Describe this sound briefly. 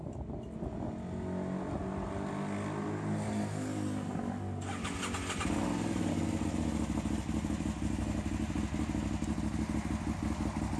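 Aprilia Shiver 750 V-twin with a LeoVince SBK aftermarket exhaust starting up and idling.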